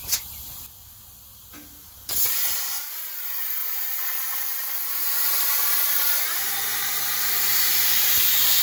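CNC plasma cutter torch cutting a notch in steel tube: a faint click near the start, then about two seconds in the arc strikes and a loud, steady hiss runs on. A low hum joins a little past the middle.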